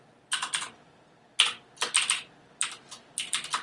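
Typing on a computer keyboard: short, irregular bursts of keystrokes, a few at a time with brief pauses between them.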